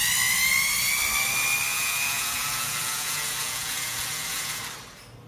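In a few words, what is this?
cordless screwdriver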